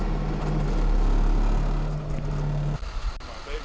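Yard truck's engine running steadily, heard loud from inside the cab while driving, its pitch stepping up slightly about two seconds in. It cuts off suddenly about three seconds in.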